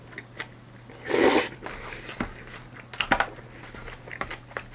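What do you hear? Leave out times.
A man chewing and biting food up close, with many short irregular clicks and smacks of eating.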